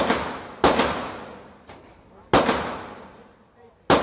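Handgun shots in an indoor shooting range: four sharp reports at uneven intervals, each followed by a long echoing decay off the range walls.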